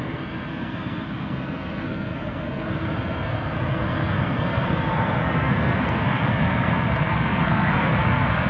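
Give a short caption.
Airbus A321-271NX's two Pratt & Whitney PW1100G geared turbofans running during the landing rollout.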